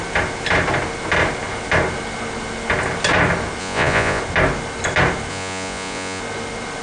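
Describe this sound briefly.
Light clicks and soft knocks of chopsticks and fingers against a small ceramic dish as pickled eggplant and herbs are placed in it, about fifteen taps spread irregularly.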